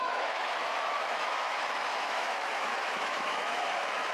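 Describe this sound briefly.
Tennis ball bouncing and being struck by rackets in a rally.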